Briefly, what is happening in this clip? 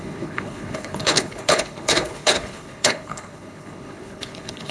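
Sharp metallic clicks and knocks of small model-steam-engine parts being handled and pressed together at a hand-lever press.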